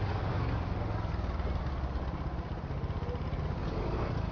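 Motorcycle engine running steadily with a low rumble.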